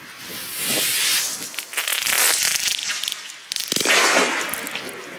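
Fireevent The King 2.0 firecracker (a D-Böller with a pre-burner): its fuse and pre-burner hiss and crackle for about three seconds, then it goes off with one sharp bang about three and a half seconds in, trailing off after.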